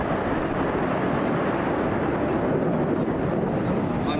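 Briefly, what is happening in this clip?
Steady jet noise from the Red Arrows' formation of BAE Hawk T1 jets flying past in the display.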